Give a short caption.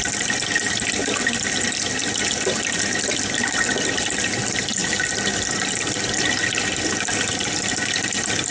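Aquarium water bubbling steadily from an air line's bubble stream, with a constant fine crackle.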